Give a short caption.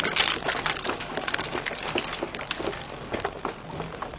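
Rubber track of a JCB mini excavator rolling onto and crushing an electric leaf blower.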